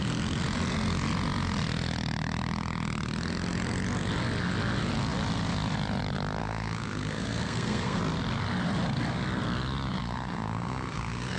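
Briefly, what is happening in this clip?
Several mini bike engines running together, their pitch rising and falling as they rev and ease off.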